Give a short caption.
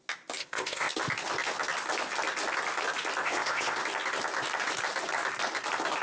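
Audience applauding.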